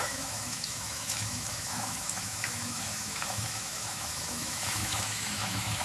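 Chebakia dough deep-frying in hot oil in a wire basket. A faint, steady sizzle is dotted with small scattered pops and crackles.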